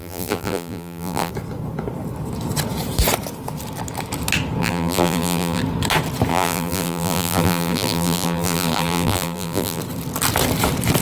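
Clear plastic shrink wrap on a Blu-ray box set being picked at and torn open by hand: steady crinkling with a few sharp, loud snaps.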